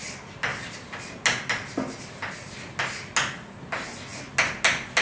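Writing on a board: a string of short scratchy pen or chalk strokes, one or two a second.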